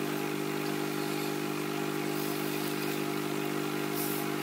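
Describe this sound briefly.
Steady low hum of aquarium equipment running, a pump motor's drone of several held tones that never changes, with a few faint clicks over it.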